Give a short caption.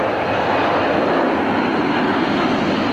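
Airbus A321's twin jet engines at takeoff thrust through the takeoff roll and liftoff.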